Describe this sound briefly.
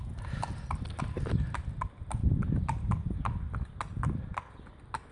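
A horse's hooves clip-clopping at a walk on a tarmac road, a run of sharp, evenly paced clicks.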